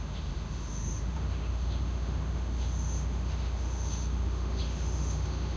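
A high, even-pitched call in short notes, repeated about once a second with a pause near the middle, over a low steady rumble.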